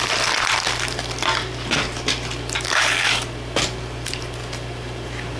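Thin plastic wrapping of a toy blind bag crinkling and tearing as it is opened, in several bursts over the first three and a half seconds, followed by a few lighter crackles.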